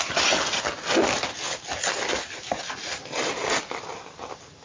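Stiff diamond painting canvas rustling and crinkling as it is handled and flexed, in irregular bursts that die away near the end.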